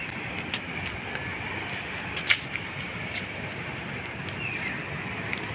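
Steady wind rushing over a phone's microphone, with scattered light footsteps on a concrete walkway and one sharper click about two and a half seconds in.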